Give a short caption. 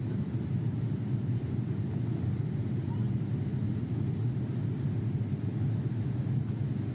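Steady jet airliner cabin noise on the approach to land: engine and airflow noise heard from inside the cabin, a deep even rumble at a constant level.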